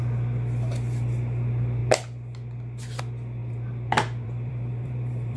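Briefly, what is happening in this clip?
Plastic flip-top ink pad cases being snapped open and handled: about a dozen sharp clicks at irregular intervals, over a steady low hum.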